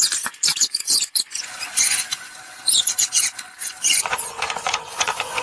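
Crumbly cookie dough being stirred in a plastic mixing bowl: a silicone spatula scraping against the bowl, a rapid, irregular run of scratchy clicks.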